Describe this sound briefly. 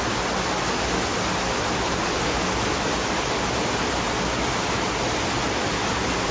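Small waterfall on a woodland stream: a steady, unbroken rush of falling water.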